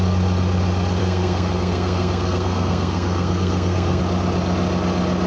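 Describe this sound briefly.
Plate compactor's small petrol engine running steadily at working speed, its vibrating plate driven over sand-covered interlocking concrete pavers to bed them in. A continuous, even low drone with no pauses.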